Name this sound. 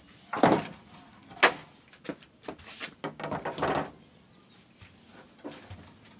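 wooden planks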